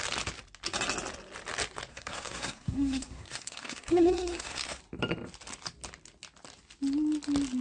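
Clear plastic bag crinkling and rustling in irregular bursts as hands handle it and work small figure parts out of it.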